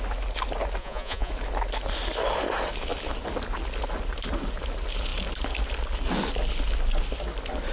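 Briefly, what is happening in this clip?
A person eating noodles.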